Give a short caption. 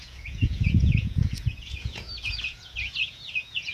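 A brood of Gigante Negro chicks peeping continuously, many short high cheeps overlapping in quick succession.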